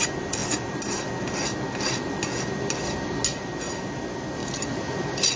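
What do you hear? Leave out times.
Hand hammer striking a red-hot laminated iron knife blade held in tongs on an anvil.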